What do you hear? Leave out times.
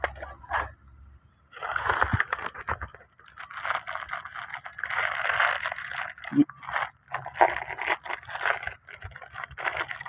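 Crinkling and rustling of a plastic snack packet being handled against a bamboo stalk, with many short sharp clicks.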